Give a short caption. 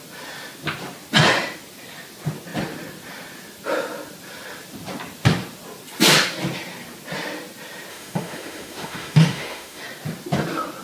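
A person doing squat thrusts on a hardwood floor.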